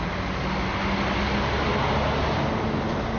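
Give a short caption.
A motor vehicle's engine running with a steady low hum.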